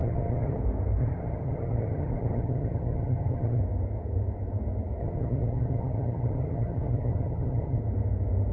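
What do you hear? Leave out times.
Steady low rumble of a Santiago Metro AS-14 train running through a tunnel, heard inside the car.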